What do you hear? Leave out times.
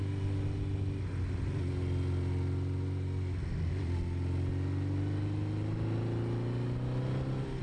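1982 Suzuki GS1100E's air-cooled inline-four engine running on the road.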